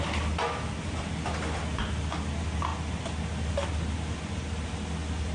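Pieces of food sizzling in a restaurant deep fryer, with a few short metal clinks from utensils against the wire draining rack. Under it runs a steady low hum of kitchen equipment.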